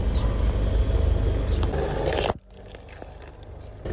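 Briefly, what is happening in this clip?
A car tyre rolls slowly over objects on asphalt and crushes them, with the car's engine idling low underneath.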